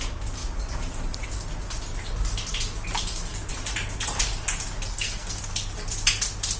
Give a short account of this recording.
Nice clear raining drops recording on the balcony. In the middle of recording, there are interesting narrow drops falling into the big plastic pot for watering the flowers.